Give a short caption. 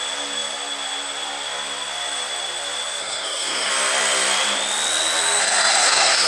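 Electric motor and propeller of a Breeze Pro FP3 indoor foam plane in flight, a steady high whine that rises and falls with the throttle.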